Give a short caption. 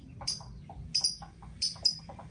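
Lovebirds chirping: short, sharp, high-pitched calls scattered throughout.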